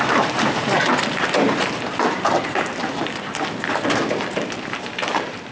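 Footsteps and scattered knocks and clicks as people push a biplane by hand across the ground, with no engine running.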